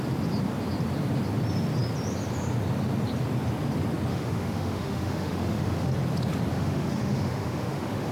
erkrath, neandertal, wildgehegehimmel
morgens am wildgehege - am himmel überflug der verkehrsmaschinen in richtung düsseldorf flughafen
soundmap nrw:
social ambiences/ listen to the people - in & outdoor nearfield recordings